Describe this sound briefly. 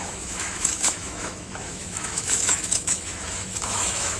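Gloved hands squeezing and kneading wet, gritty sand: irregular squelching and crackling as the grains are pressed and broken apart.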